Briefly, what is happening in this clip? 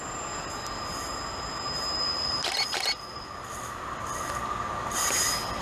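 Diesel multiple unit approaching and running past along the platform, its rumble growing steadily louder.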